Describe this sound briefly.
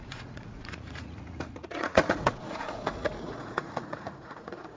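Skateboard wheels rolling on pavement, the rumble growing louder.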